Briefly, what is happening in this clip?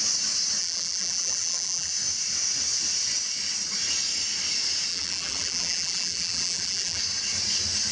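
Loaded coal gondola cars rolling past on steel wheels, a steady high hiss of wheels on rail with a faint thin squeal running through it.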